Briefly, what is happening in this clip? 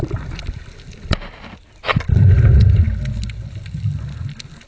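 Underwater bubbling and gurgling from a diver, coming in irregular bursts.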